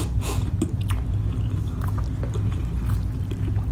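Close-miked chewing of a shrimp po' boy: cracker-crusted air-fried shrimp on French bread. Two crunches near the start, then small wet clicks of chewing.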